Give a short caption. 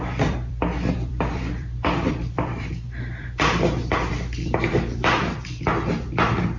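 Pen drawing hearts on paper clipped to a clipboard.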